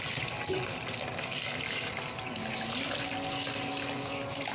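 Sella (parboiled) rice being poured from a bowl into a pot of boiling water: splashing and bubbling water with many small ticks as the grains drop in.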